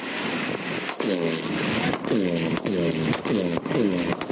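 Rifle fired in a steady series of shots, about two a second, each shot followed by a short tone falling in pitch.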